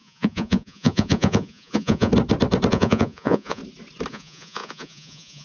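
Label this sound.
knocking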